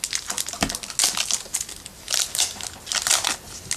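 Foil trading-card pack wrapper crinkling as it is handled and opened, in irregular crackles, the sharpest about a second in.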